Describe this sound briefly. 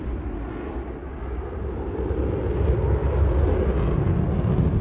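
F-35 fighter jet's engine roaring as it makes a fast pass.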